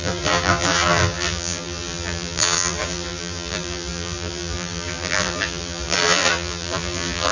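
A package of olives being handled and cut open with a knife: scattered clicks and crinkles, a sharp click about two and a half seconds in, and a louder rustling scrape about six seconds in.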